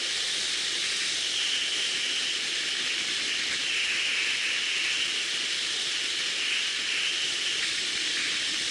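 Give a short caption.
Wind rushing over an action camera's microphone on a moving motorcycle: a loud, steady hiss. Underneath.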